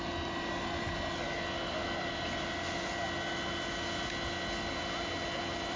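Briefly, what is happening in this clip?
Fire-service equipment at a fire engine running steadily: a constant engine-like drone with a low hum and several high, steady whines.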